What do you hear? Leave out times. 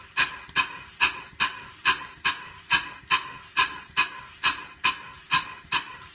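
Stuart Models 5A model steam engine running steadily on test.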